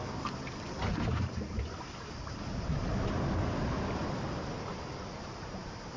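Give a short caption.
Water sloshing against a motorboat's hull.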